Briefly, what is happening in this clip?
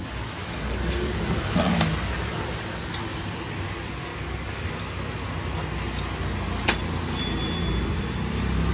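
A steady low rumble.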